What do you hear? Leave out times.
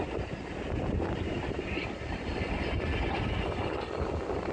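Heritage railway passenger coaches rolling slowly past on the track beside the platform, a steady low rumble with irregular thumps from the wheels. Wind buffets the microphone.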